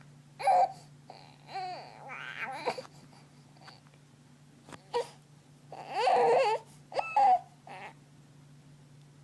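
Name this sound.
baby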